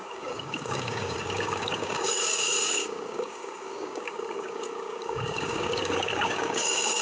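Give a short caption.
Scuba diver breathing underwater through a regulator: a soft hiss on each inhale.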